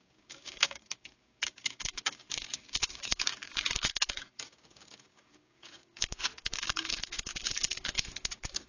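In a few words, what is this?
plastic packaging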